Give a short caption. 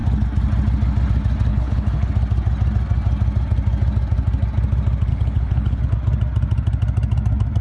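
Indian Chieftain's V-twin engine fitted with a Samson aftermarket muffler, idling steadily.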